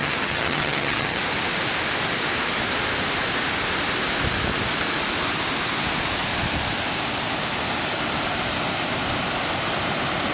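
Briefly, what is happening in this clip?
Dainthlen Falls, a waterfall pouring over rock ledges, making a loud, steady rush of falling water that does not change.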